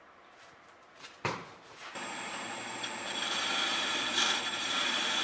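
A knock about one and a half seconds in, then a wood lathe running with a steady high whine while a hand-held drill bit in a handle bores into the spinning end grain of a wooden blank, a rough scraping noise as the shavings come off.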